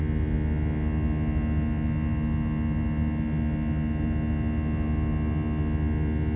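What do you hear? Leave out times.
Airbus A319's CFM56 turbofan engine at climb thrust heard inside the cabin: a steady, loud drone made of many even tones, the engine's buzzsaw sound, over the rushing noise of the climb.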